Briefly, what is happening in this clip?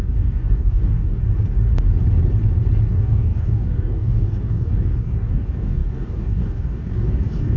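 Car cabin noise while driving at a steady speed: a steady low rumble of engine and tyres on the road, heard from inside the car.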